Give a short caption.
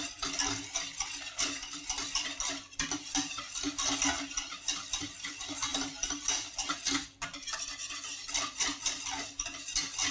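A wire whisk beating a milk and cream mixture in a stainless steel saucepan, the wires scraping and clinking rapidly against the pan.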